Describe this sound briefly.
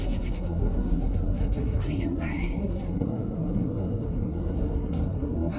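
Close rubbing and rustling sounds over the steady low rumble inside a car.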